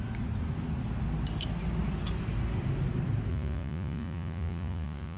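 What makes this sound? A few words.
rumble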